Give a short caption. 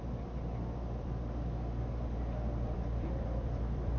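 Inside an Odakyu limited express train as it comes to a stop at a station platform.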